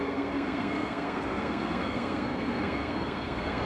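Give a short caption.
Twin jet engines of an F-15E Strike Eagle running at low power while it taxis and holds: a steady whine over a rushing roar.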